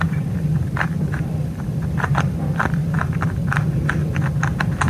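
Convex Megaminx puzzle's plastic layers being turned by hand: a string of faint, irregular clicks and clacks, with a few sharper ones around the middle.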